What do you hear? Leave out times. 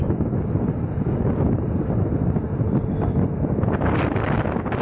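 Steady rush of wind buffeting the microphone, with road noise from a vehicle moving at speed.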